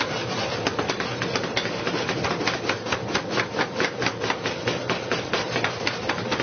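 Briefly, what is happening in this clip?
Metal being forged.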